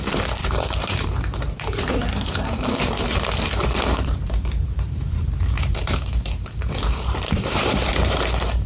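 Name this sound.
rustling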